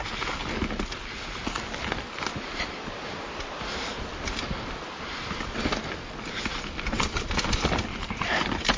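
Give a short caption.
Mountain bike ridden fast down a dirt singletrack: tyres running over dirt, roots and rocks and the bike rattling and knocking over the bumps, over a steady low rumble.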